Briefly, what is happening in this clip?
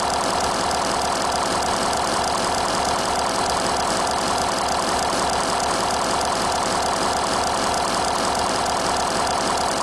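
A steady mechanical drone like an engine idling, pulsing fast and evenly, with no change in level or pitch.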